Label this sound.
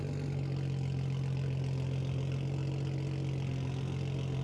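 car engine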